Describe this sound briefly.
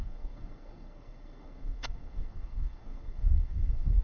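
Wind buffeting a small camera's microphone: a low rumble that swells and fades in gusts, with a couple of faint clicks.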